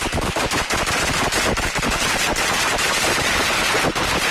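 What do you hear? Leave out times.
A long string of firecrackers going off in a rapid, near-continuous run of loud bangs, with a few brief lulls.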